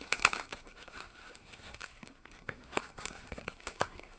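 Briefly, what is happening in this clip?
Packaging being torn and crinkled open by hand.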